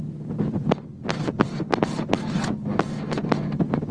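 Car driving on a snow-packed road, heard from inside the cabin: a steady low engine and road hum with irregular sharp knocks and clicks, several a second.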